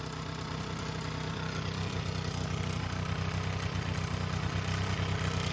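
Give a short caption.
Yamaha Razz scooter's small two-stroke engine running unevenly at idle, barely keeping going; the owner traces its poor running to a vacuum leak.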